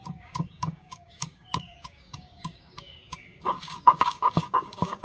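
A stone roller pounding garlic cloves on a flat stone grinding slab (sil-batta), making sharp stone-on-stone knocks about three a second. Near the end it changes to faster, rougher back-and-forth grinding strokes as the roller crushes the garlic into paste.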